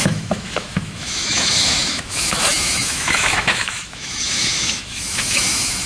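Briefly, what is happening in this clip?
Paper rustling close to the pulpit microphone: sheets of notes being handled in short hissy rustles, several in a row, with a few light clicks.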